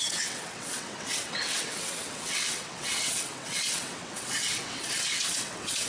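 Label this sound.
paintbrush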